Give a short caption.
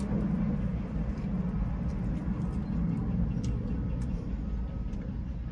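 Eating close to the microphone: a few light, irregular clicks and crunches over a steady low rumble.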